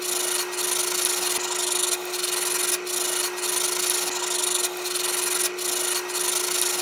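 Sandpaper rubbed back and forth over a metal fishing spoon lure, a continuous scratchy rasp broken by brief pauses between strokes, as the spoon's surface is sanded down again for replating.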